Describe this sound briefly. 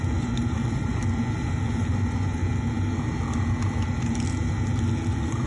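Laboratory high shear mixer running steadily at 2500 RPM, its shaft spinning in a canister of asphalt binder to blend in an additive, giving a continuous low hum.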